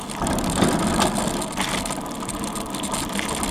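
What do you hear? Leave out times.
Mountain bike setting off and riding along a path, heard from a camera mounted low on the frame: tyres rolling.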